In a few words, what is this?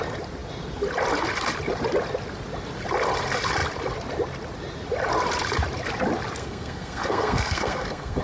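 water splashing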